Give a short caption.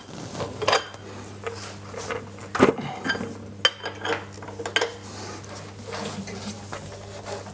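Socket wrench with an extension loosening the bolts that clamp the upper part of an Abene VHF-3 milling machine.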